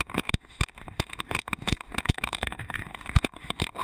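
Rapid, irregular knocks and rubbing from a GoPro Hero 2 worn by a dog, the camera jostling against the dog's fur and body as it moves.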